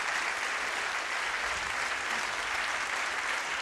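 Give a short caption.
Concert audience applauding steadily.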